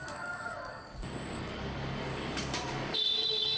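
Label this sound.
rooster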